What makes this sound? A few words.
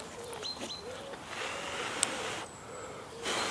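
blowing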